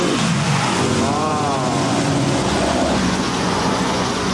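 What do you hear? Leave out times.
Hot oil in a deep-fryer pot sizzling steadily as batches of chicken fry, with a steady low hum underneath.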